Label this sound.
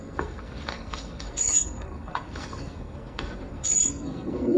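baby bird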